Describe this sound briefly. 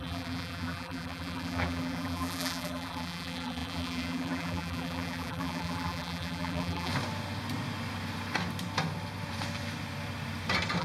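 Volvo EC210 excavator's diesel engine running steadily under load while the machine pushes over and breaks up trees, with repeated sharp cracks of snapping and splintering wood.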